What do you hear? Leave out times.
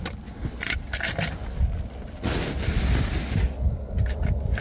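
Black plastic bag crinkling and rustling as it is handled, with scattered small knocks and clicks.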